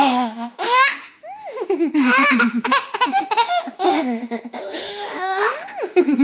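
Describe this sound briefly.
Baby laughing in repeated bursts with short breaths in between.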